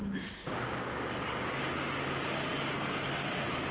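Bass boat's outboard motor running at speed with a steady rush of wind and water noise, starting abruptly about two-thirds of a second in.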